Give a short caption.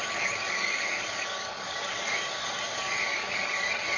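A brass rod is set into a metal lathe's three-jaw chuck with a few light clicks and knocks.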